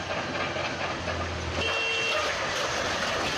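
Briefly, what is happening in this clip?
Crawler bulldozer's diesel engine running under load as it pushes through demolition rubble, with a dense rushing noise throughout.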